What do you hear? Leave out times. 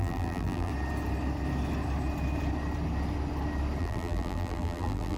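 Heavy road-construction machinery running.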